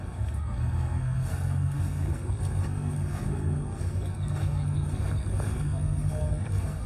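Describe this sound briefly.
Diesel-electric locomotive engine idling.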